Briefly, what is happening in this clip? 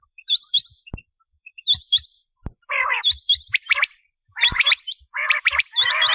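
Recorded quail (batair) calls of the kind played as a lure for quail hunting.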